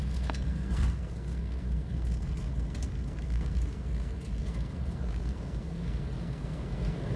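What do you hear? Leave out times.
Cabin noise of an Embraer ERJ-175 landing: a steady rumble of engines and airflow on final approach.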